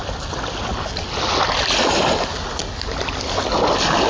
At Amager Strandpark, Copenhagens modern beach site, where the sand is of concrete and the view goes out to aeloic offshore power plants and incoming airplanes to Kastrup Airport, the waves are waves are waves.